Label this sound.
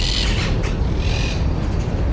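bird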